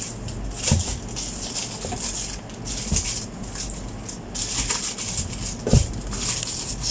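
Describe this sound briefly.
Rustling and crinkling of packaging as items are handled and packed into a cardboard carton, with a few dull thumps as things are set down.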